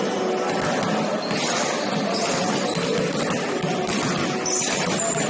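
Basketball game sounds in a large gym: a ball bouncing on the court among scattered short knocks, over a steady hall ambience.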